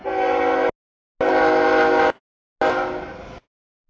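CSX freight locomotive's air horn sounding a chord in three loud blasts of just under a second each, the middle one the loudest, as the train approaches the grade crossing.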